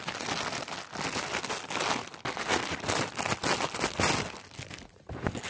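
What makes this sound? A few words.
plastic bag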